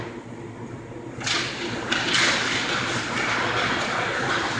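Ice hockey skates scraping and carving the rink ice in hissing spurts as play breaks from a faceoff, growing louder about a second in, over a steady low hum.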